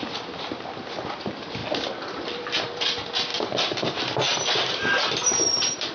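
Westie terriers' claws clicking and scrabbling on a hardwood floor as the dogs play, getting busier and louder about two and a half seconds in, with a brief high squeak near the end.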